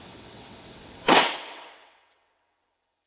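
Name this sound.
gunshot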